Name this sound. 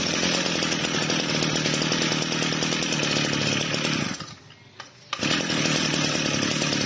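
brush cutter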